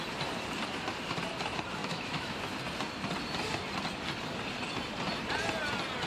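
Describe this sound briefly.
Puffing Billy narrow-gauge steam train rolling past, its wheels clattering on the rails with a little wheel squeal.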